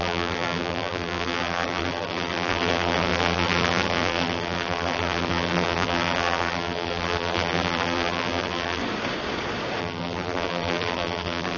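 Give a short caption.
Loud wind buffeting the microphone of a small camera hung from a flying kite: a steady rushing noise that eases a little early on and swells again later.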